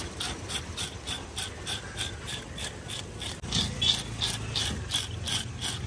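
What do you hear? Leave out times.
Scales being scraped off a large fish with a hand scaler.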